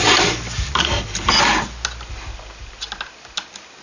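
Hard plastic toy parts being handled, unclipped and fitted together: a quick run of small clicks and rattles with brief rustles in the first two seconds, then fading away.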